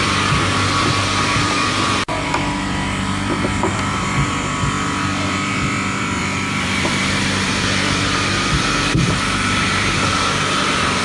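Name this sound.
machine hum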